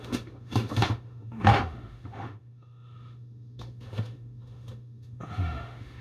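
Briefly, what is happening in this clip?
Tools and a circuit board being handled on a wooden workbench: a string of irregular clicks, knocks and clatter.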